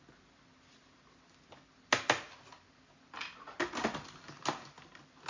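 Hard plastic clicks and knocks from handling a food processor's lid and feed-tube insert, with the motor not running: one sharp knock about one and a half seconds in, then a run of lighter clicks and rattles.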